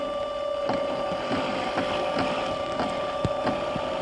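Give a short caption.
Blazer K5 scale RC crawler's electric motor and drivetrain whining steadily under load as it climbs a steep stump, with a few sharp clicks and knocks from the tyres and chassis on bark and twigs.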